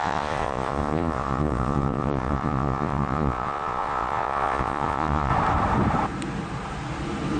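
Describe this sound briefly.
Two electric trains passing trackside. First a Normandy regional electric multiple unit rolls past close by, its wheels beating rhythmically over the rail joints.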